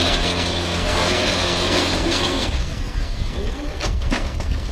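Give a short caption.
Formula Offroad buggy's engine revving hard, its pitch wavering up and down.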